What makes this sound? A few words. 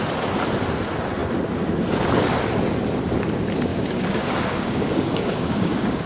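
ocean waves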